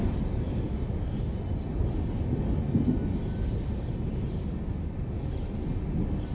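LHB passenger coaches of an arriving express train rolling slowly past along the platform: a steady low rumble of wheels on rail, with a sharp clack at the very start.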